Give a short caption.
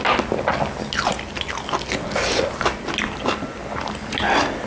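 Close-miked chewing and wet mouth sounds of a person eating spicy stir-fried octopus and rice.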